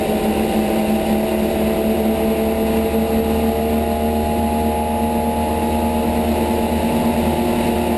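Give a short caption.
Race car engine heard from inside the cabin under hard acceleration.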